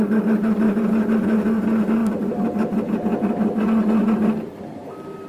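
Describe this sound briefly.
Desktop 3D printer running mid-print.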